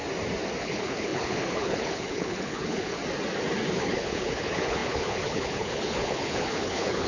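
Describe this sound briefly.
Heavy typhoon surf breaking and washing up a sandy beach, a steady unbroken wash of waves.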